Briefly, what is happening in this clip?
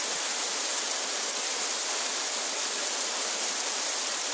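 Heavy rain pouring onto flooded paving, a steady dense hiss of water that does not let up.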